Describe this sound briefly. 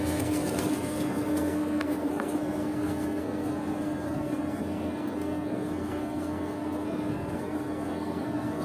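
Steady engine drone: a constant low hum with a low rumble underneath.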